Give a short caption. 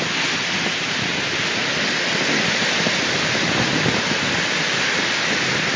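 Heavy storm surf breaking and washing ashore in strong wind, the wind also buffeting the microphone.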